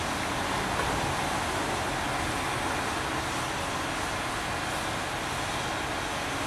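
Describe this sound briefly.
Steady outdoor rumble and hiss of distant traffic-like background noise.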